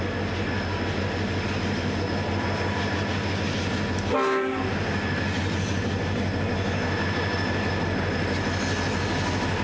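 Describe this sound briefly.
Pair of diesel-electric freight locomotives hauling a loaded grain train, their engines running with a steady hum, the hopper wagons rolling behind.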